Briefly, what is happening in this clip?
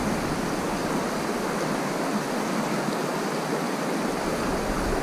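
Shallow river running over stones, a steady rushing hiss of moving water.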